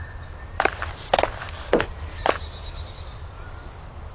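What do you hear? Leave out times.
Songbirds singing.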